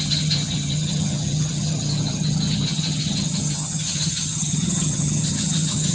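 Night insect chorus: fast, pulsing chirps that come and go over a steady high-pitched hiss, with a steady low drone underneath.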